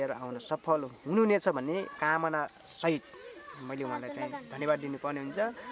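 A steady high-pitched chirring of insects, running unbroken under a woman's voice.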